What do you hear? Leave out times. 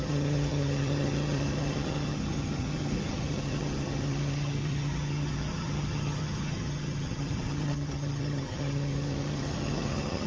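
Ducati Monster 900's air-cooled L-twin engine running under way on a ride, its pitch rising and falling with the throttle.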